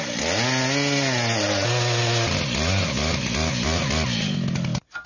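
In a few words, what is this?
chainsaw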